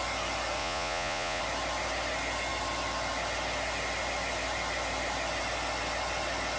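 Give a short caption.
Handheld hair dryer running steadily, a loud rush of blown air with a thin motor whine over it.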